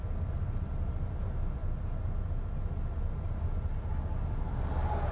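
Steady low rumble inside a lorry's cab: the diesel engine and road noise as the truck creeps along in slow traffic, with a swell of higher rushing noise near the end.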